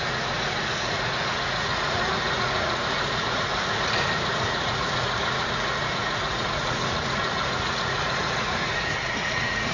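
Car engine idling steadily, a low even hum under steady outdoor hiss.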